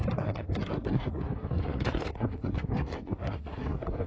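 Strong wind buffeting the camera microphone, a loud, gusty rumble.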